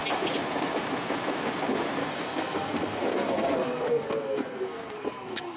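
A 521-series electric multiple unit running on jointed track, with dense wheel clicks over the rails. From about three and a half seconds in, the traction motor whine falls steadily in pitch and the running noise fades as the train brakes into a station.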